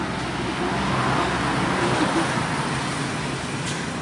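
Road traffic noise from a busy street, with a passing vehicle whose tyre and engine noise swells about a second in and then fades.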